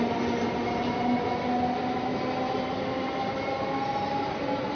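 Indian Railways EMU local train running along the platform track, with a steady whine over rail and wheel noise, slowly fading as it draws away.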